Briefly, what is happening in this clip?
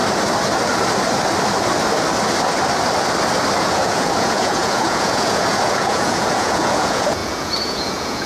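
Shallow brook running over stones: a steady babbling rush of water.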